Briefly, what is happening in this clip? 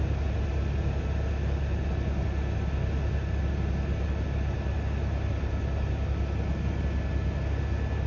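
Helicopter in flight heard from inside the cabin: the loud, steady drone of its engine and rotor, with a thin steady whine above it.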